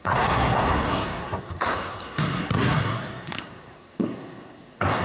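Basketballs bouncing on a hardwood gym floor as shots are taken, several separate sharp impacts a second or so apart. Each impact echoes on in the large hall.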